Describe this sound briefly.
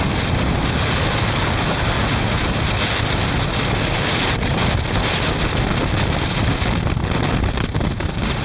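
Steady wind rush buffeting the microphone of a camera on a moving motorcycle, mixed with road and engine noise.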